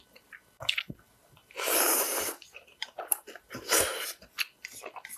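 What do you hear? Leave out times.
Close-up eating sounds of instant ramen noodles.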